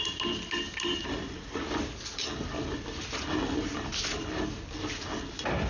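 Wheel-type pipe cutter being worked around a galvanized steel pipe held in a bench vise. There are sharp metallic clicks in the first second, then uneven scraping and rattling as the cutter is swung round the pipe and its wheel scores the steel. A heavier knock comes near the end.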